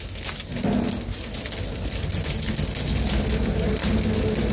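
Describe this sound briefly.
Pile of dry brush and branches burning, crackling with many sharp, irregular pops.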